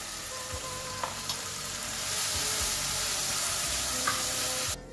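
Ground red chilli-garlic masala paste sizzling in hot oil in a pan, stirred with a wooden spatula. It is a steady hiss that grows a little louder about two seconds in and cuts off abruptly near the end.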